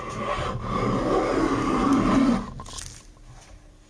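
Small hand plane taking one long shaving stroke along the edge of a pressure-treated wooden shaft, chamfering it. The scraping lasts about two and a half seconds and fades out near the three-second mark.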